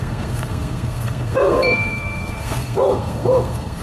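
Three short barks, like a dog's, the first the loudest and the last two half a second apart. A thin high ringing tone, like a small chime, sounds just after the first bark and dies away within about a second.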